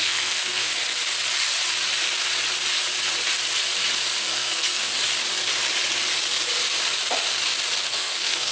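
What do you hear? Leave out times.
Cornstarch-coated beef sizzling steadily in a hot nonstick wok, turned now and then with a plastic spatula.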